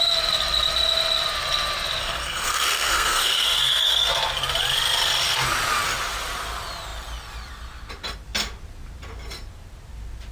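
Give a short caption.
Corded electric hand drill boring into a metal bar.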